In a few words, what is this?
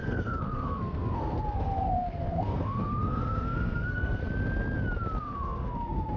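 siren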